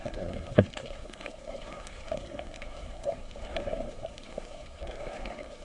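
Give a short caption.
Sea water sloshing and bubbling around a camera while snorkeling, a steady churning wash with occasional low surges. Sharp clicks or knocks come now and then, a handful over the stretch.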